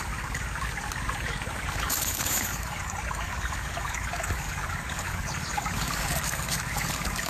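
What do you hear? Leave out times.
A small stream trickling steadily.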